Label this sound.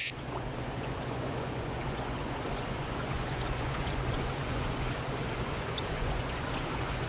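wind and river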